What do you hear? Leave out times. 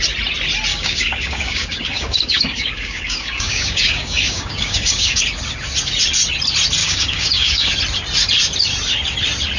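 A mixed aviary of small finches and parakeets chirping and calling, many short overlapping chirps all the way through.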